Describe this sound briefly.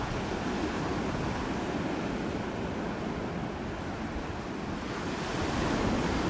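Small sea waves breaking and washing up a sandy beach among boulders.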